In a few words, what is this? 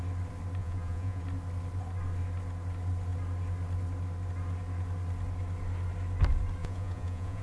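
hum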